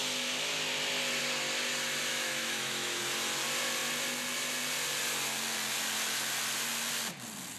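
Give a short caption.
Modified pulling tractors' multi-engine powerplants at full noise.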